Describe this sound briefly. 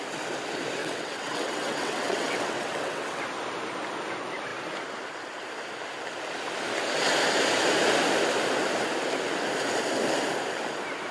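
Ocean surf breaking and washing ashore.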